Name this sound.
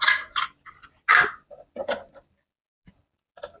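handling noise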